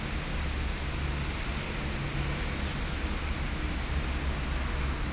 Yilan City, Taiwan - Place the morning
Place the morning, Rainy Day, Traffic Sound, Birdcall, Binaural recordings, Zoom H4n+ Soundman OKM II